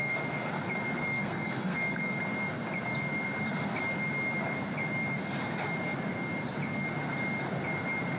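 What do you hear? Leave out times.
Travel alarm of a small self-propelled scissor lift beeping as the lift drives.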